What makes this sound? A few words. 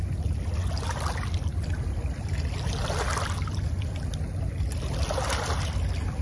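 waves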